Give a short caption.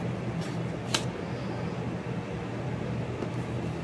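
Oracle cards being turned over and laid down on a wooden table: a few light card clicks and taps.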